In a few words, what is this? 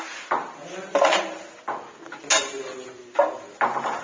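putty blade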